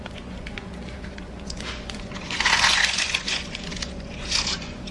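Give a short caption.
Crisp roasted-seaweed (nori) hand roll crunching and crackling.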